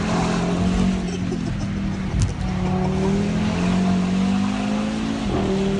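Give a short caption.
Audi RS3's turbocharged five-cylinder engine heard from inside the cabin under hard acceleration. Its pitch climbs through the revs and drops at each gearshift, across several short clips cut together.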